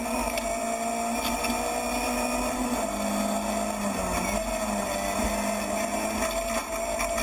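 Rally car's engine running under load at speed, heard from inside the stripped, caged cockpit along with road noise. The engine note drops about three seconds in, dips lower for a moment, then climbs again.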